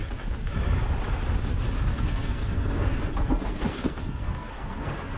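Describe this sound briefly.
Continuous rumble and rattle of an electric mountain bike being ridden over a wet, muddy forest trail, with scattered knocks from the bike over rough ground and wind on the microphone.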